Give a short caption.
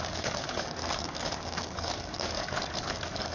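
Steady city street traffic noise, engines running and idling.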